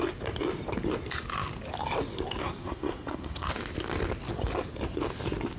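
Close-miked crunching and chewing of a crispy fried chicken wing: the breading cracks in many short, sharp crunches as the wing is pulled apart and bitten, with quieter chewing between.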